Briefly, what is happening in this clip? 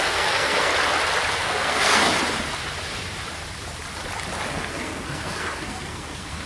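Ocean waves washing ashore.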